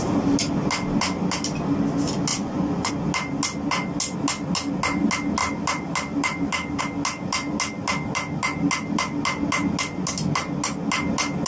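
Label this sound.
hammer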